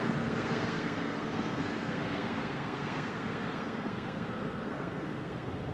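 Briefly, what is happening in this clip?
ACA P-50 siren coasting down late in its wind-down after an alert test.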